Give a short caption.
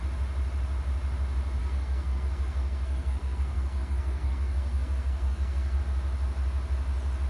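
Amtrak passenger train standing still with its diesel locomotives idling: a steady low rumble with a few faint steady tones and no change in level.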